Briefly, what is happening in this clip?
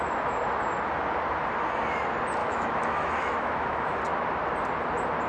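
Steady rushing of river water, with faint, short, high chirps of small birds scattered over it.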